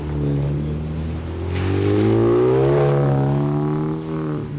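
Hyundai Genesis Coupe's engine revving hard as the car accelerates away on a wet road: the pitch climbs steadily for about two seconds, peaks a little past the middle, then holds and eases off toward the end.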